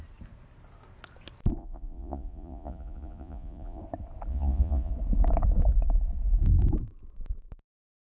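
Muffled underwater sound picked up by a submerged camera: low rumbling and sloshing of water against the housing. It starts abruptly about two seconds in, grows louder past the middle and cuts off shortly before the end. Before it comes faint shoreline ambience with a few light ticks.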